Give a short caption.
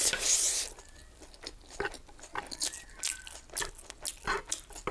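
Close-miked eating: chewing, biting and crunching into saucy chicken wings and chowmein, with many small mouth clicks and several short noisy bursts.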